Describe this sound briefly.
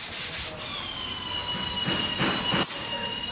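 Steady hiss of a pneumatic spray gun spraying contact adhesive for the thermal lining.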